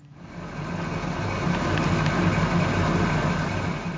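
A classic pickup truck's engine idling with a steady low rumble, fading in over the first second.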